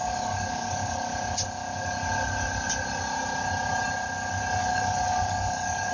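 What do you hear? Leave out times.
Tire being inflated through an air hose from a compressor: a steady whine and hiss of running air.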